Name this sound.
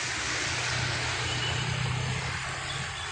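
road traffic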